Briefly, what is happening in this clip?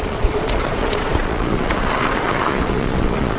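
Mountain bike tyres rolling fast over a sandy gravel track, crunching and crackling with many small rattles and clicks from the bike, under steady wind rumble on the microphone.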